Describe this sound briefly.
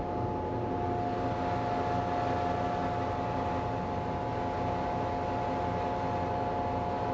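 Roots-blown EMD 16-567CCL two-stroke V16 diesel of a single-screw tug running steadily under way.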